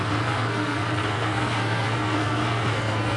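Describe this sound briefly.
Diesel engines of heavy logging machines, a knuckleboom log loader and a wheeled grapple skidder, running with a steady low drone.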